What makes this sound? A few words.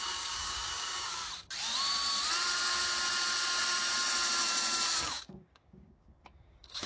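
power drill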